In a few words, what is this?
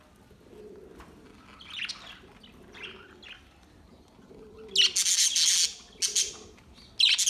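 budgerigar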